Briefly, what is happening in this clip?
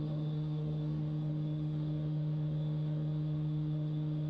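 Twin-shaft continuous paddle mixer running: the electric motor and worm gearbox driving its paddle shafts give a steady hum with a thin high whine over it.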